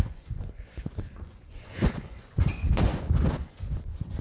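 Boxing gloves thudding into a TKO heavy bag: a hit just at the start, then a quick run of punches from about two to three and a half seconds in, with footwork on a concrete floor.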